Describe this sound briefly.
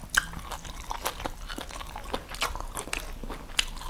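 Close-miked chewing of crispy fried Vietnamese spring rolls (chả giò) wrapped with fresh lettuce and herbs: a steady run of irregular crunches and wet mouth clicks.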